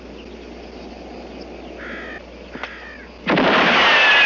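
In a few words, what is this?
gunshot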